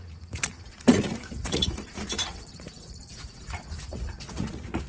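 Metal clanking and chain rattling from handling chains and lifting gear around an engine hung on a shop engine crane, with a sharp metal knock about a second in.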